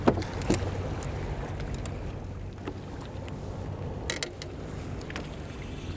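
A few sharp knocks and handling sounds on a small fibreglass boat, then a short scuffing noise, over a steady low rumble.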